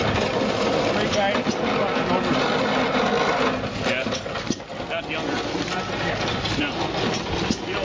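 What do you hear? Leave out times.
People talking in the background over a steady mechanical running noise, with a few sharp knocks scattered through it.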